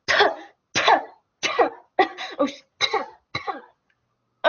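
A young actor coughing and spluttering in a string of about ten short, harsh bursts, acting out choking on a spider that has crawled into their mouth.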